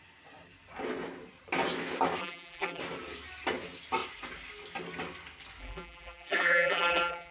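Metal spatula scraping and knocking against a metal kadai (wok) as diced food is stirred in hot oil, over a light sizzle. The strokes come every half second to a second, and the loudest, ringing scrapes come near the end.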